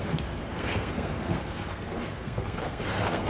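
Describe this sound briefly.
Rustling of a grappling dummy's canvas gi, with irregular soft thumps of the dummy and a body moving against foam mats as it is rolled and grappled.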